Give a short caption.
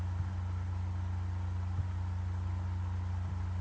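A steady low hum with a few faint clicks scattered through it.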